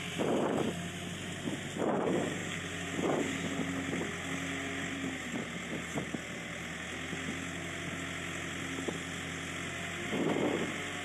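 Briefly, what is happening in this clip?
Zettelmeyer ZL 1001 wheel loader's diesel engine running steadily while it works a silage grab, its pitch shifting now and then.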